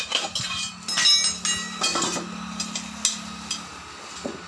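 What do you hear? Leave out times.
Irregular clinks and knocks as a two-wheeler's metal wheel rim and tyre are handled and shifted on a concrete floor while the inner tube is worked out.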